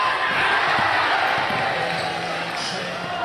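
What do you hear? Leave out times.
Live game sound of basketball in a gym: a ball being dribbled on the hardwood, sneakers squeaking, and crowd voices that swell up several times.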